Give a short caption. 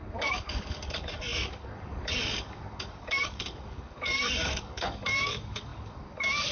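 Daytona hydraulic floor jack being pumped by hand to lift a tractor.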